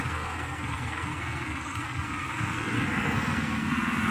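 Steady low rumble of a motor vehicle engine running, under a haze of roadside traffic noise.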